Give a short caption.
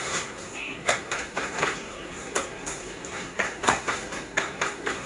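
Metal spatula scraping and clinking against a ceramic bowl while scooping out cream to ice a cake.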